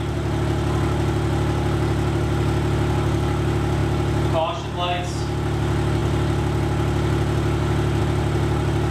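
BMW M2's inline-six engine idling steadily, heard from behind the car at the exhaust, with a brief voice-like sound about a third of half a second in and again around four and a half seconds in.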